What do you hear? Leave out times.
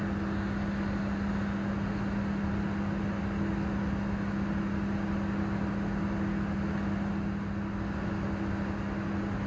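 A steady low hum over a faint hiss, unchanging throughout.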